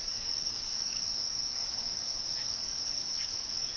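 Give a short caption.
Steady chorus of crickets trilling, a continuous high ringing that never breaks, with a low rumble underneath and a few faint clicks.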